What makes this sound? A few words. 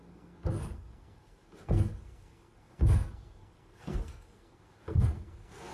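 thumps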